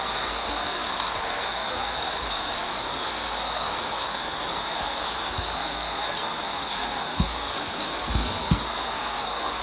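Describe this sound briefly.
Evening insect chorus: a steady high buzz with short chirps repeating at an even pace.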